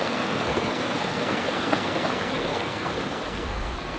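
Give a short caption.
Water of a small rocky stream and waterfall rushing steadily over rocks.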